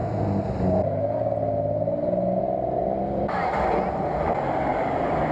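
Off-road 4x4 engines running as the vehicles drive through water and mud, the engine sound changing abruptly twice.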